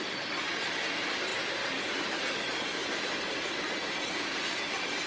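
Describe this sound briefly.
Loaded open gravel hopper cars of a long freight train rolling past at speed: a loud, steady noise of steel wheels on rail, with several brief sharp high sounds along the way.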